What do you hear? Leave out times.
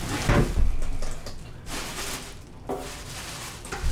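Plastic wrapping rustling and crinkling around a large telescope tube as it is lifted out of a cardboard box.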